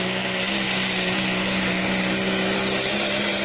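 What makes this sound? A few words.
diesel truck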